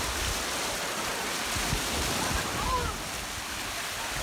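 Sea surf washing and breaking against shoreline rocks, with wind buffeting the microphone in gusts.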